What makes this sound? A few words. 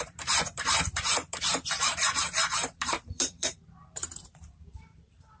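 metal file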